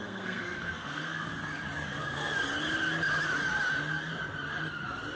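A Volkswagen sedan's tyres squealing as it drifts and spins on concrete, with its engine revving and easing underneath. The squeal wavers and is loudest from about two to three and a half seconds in.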